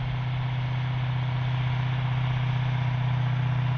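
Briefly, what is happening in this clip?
Diesel engine of a large articulated farm tractor running steadily with a deep, even hum.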